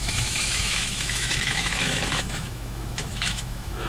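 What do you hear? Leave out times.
Craft knife blade drawn through a soft foam wing along a metal straight edge.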